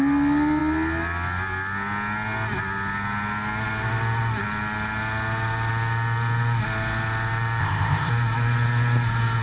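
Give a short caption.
Racing motorcycle's engine heard from its own onboard camera at race pace.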